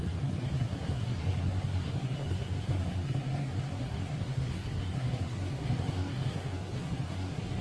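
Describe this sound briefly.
Steady low rumble of GEK diesel-electric locomotives hauling a passenger train.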